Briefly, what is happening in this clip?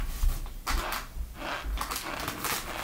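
A paper bag of cornstarch rustling and crinkling irregularly as it is handled.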